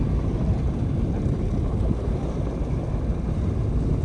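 Wind buffeting the microphone on an open boat at sea: a steady low rumble.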